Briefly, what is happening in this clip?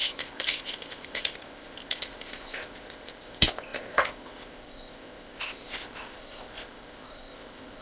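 Scattered clicks, taps and rustling of hand work on an air-conditioner outdoor unit.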